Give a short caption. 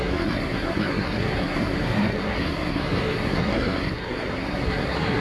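Steady cabin noise of a Boeing 787-8 on final approach, heard from a window seat beside its Rolls-Royce Trent 1000 engine.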